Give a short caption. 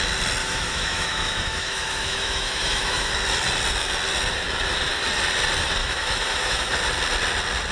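Rice combine harvester running steadily at work, a loud engine drone with a deep rumble.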